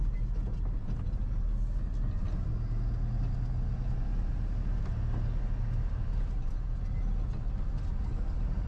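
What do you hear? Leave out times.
Box truck under way on the road: a steady low rumble of engine and road noise.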